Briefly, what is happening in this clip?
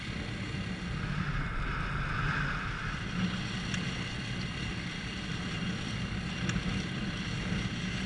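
Steady engine drone mixed with wind rushing over the microphone, as a dirt bike with a thrown chain is towed on a rope behind a quad along a gravel track.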